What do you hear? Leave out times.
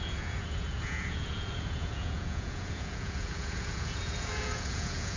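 Steady rumbling roar of a distant jet airliner climbing out after takeoff.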